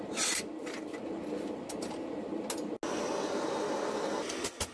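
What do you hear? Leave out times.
Stainless steel cutlery being cut and handled on a steel bench: a string of sharp metallic snips, clinks and clatters, with two stretches of steady hiss between them.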